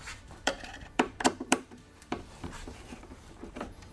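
Sharp metallic clicks and taps, several close together in the first two seconds and a few fainter ones later, as a hex driver and small bolts are worked into the threaded inserts of a paramotor fuel tank's aluminium mounting bracket.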